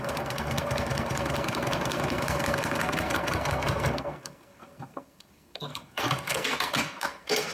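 Electric domestic sewing machine stitching a seam through fabric and foundation paper: a fast, even run of needle strokes for about five seconds that stops abruptly. A handful of separate sharp clicks follow.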